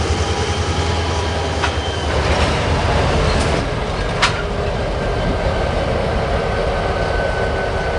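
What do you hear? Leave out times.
Freight train with CSX diesel locomotives moving at low speed: a steady rumble of engines and rolling railcars, with faint wheel squeal and a few sharp metallic clanks.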